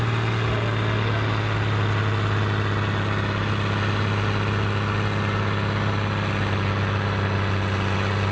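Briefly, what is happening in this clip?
Fendt 824 Favorit tractor's diesel engine running flat out while pulling a weight-transfer sled.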